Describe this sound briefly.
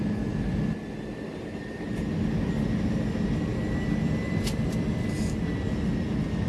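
Airbus A320 cabin noise on descent: the steady rush of airflow and drone of the engines, heard from inside the cabin, with a low hum beneath.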